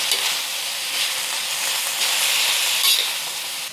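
Pork and shredded cabbage sizzling in a wok as they are stir-fried with a metal spatula, with sharp clacks of the spatula against the wok about a third of a second in and again around three seconds in. The sizzle quiets just before the end.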